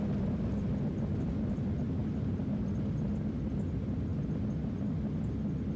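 Jet airliner rolling on the runway after landing, heard from inside the cabin: a loud, steady, deep rumble.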